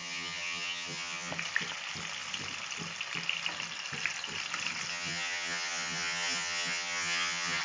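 Marinated chicken frying in hot oil and ghee in a wok, a steady sizzle that grows louder as more chicken is added, with a few brief clicks.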